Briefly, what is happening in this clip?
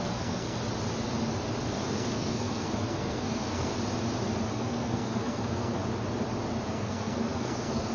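Steady hiss of compressed air from a gravity-feed spray gun laying primer on a truck cab, over the rush and hum of the paint booth's ventilation.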